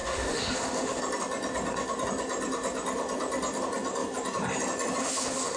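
1999 iMac G3's internal drives whirring with fast, scratchy ticking while the Linux installer loads from CD, with a couple of brief clicks.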